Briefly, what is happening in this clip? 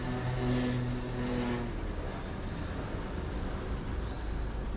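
Urban road traffic heard from a bicycle riding alongside a queue of vehicles: a steady rumble of car, van and bus engines.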